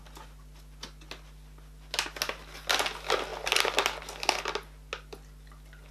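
Packaging crinkling and rustling as items are handled and rummaged in a box, in a cluster of loud crackling bursts a little before halfway through, with a few light clicks before and after.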